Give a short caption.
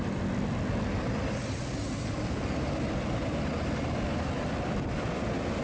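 A large bus's engine droning steadily as it climbs behind and alongside trucks, under a constant rush of road and wind noise from the passing traffic.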